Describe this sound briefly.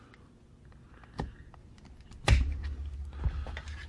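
A few small, sharp metallic clicks and taps as a pin punch pushes out the pin holding the fire control unit in a SIG P365 pistol frame, with handling noise.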